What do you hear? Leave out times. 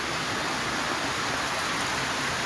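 Steady rain falling, with a few short, thin whistled notes over it in three small groups.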